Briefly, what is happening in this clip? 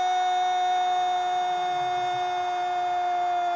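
A football commentator's drawn-out goal cry.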